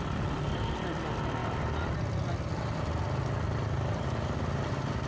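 Motorcycle engine running at a steady speed while riding, a low even hum over a rushing haze of wind and road noise.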